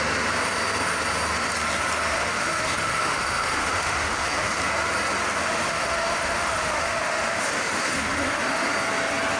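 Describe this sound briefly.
Dyson Light Ball upright vacuum cleaner running and being pushed over a rug: a steady whine over a rush of air.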